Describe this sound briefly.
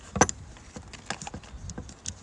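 Scattered small clicks and knocks of a brass valve fitting being handled, pushed and twisted into place by hand.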